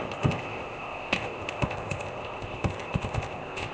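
Computer keyboard keys being typed as a login username and password are entered: a quiet run of light, irregular key clicks, with one sharper keystroke just over a second in.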